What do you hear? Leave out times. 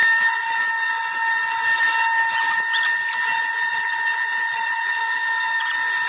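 Festool random orbital sander fitted with a white buffing pad, running over a wooden board.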